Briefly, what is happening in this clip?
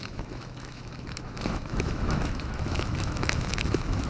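A car stuck in deep snow with its wheels spinning.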